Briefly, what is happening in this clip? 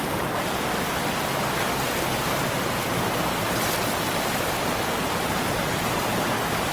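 Steady rushing of river water, an even noise with no pauses.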